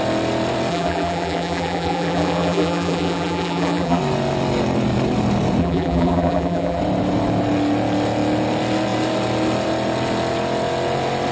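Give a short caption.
Small-block V8 supermodified race car engine heard from inside the cockpit at racing speed.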